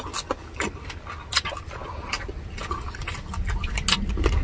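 Close-miked eating: crunchy chewing and handling of crisp food, heard as many scattered, irregular sharp clicks and crackles.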